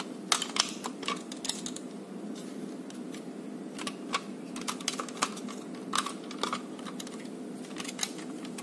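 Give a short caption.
Plastic parts of a Nerf Elite Retaliator blaster clicking and tapping irregularly as pieces such as the trigger assembly and plunger tube are handled and set into its open plastic shell.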